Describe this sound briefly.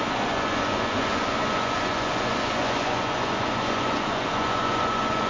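Snack production line running: steady machinery noise from the belt dryer and conveyors, with a constant high whine that drops out briefly now and then.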